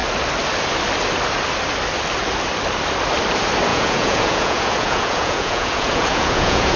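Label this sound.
river rapids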